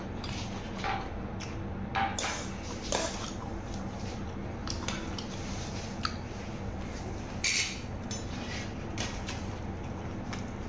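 Spoon and fork scraping and clinking against a metal serving tray as rice is scooped up, in scattered strokes with a few louder scrapes, over a steady low hum.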